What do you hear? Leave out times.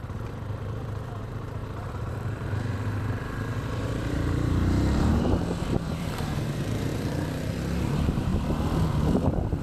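Motorcycle engine ticking over at low revs.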